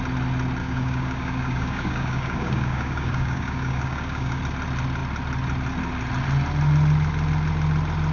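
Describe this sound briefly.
Heavy diesel engines of a dump truck and crawler bulldozer running.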